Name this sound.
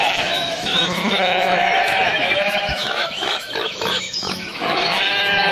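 sheep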